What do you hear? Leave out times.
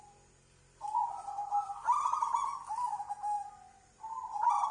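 Zebra dove (perkutut) cooing.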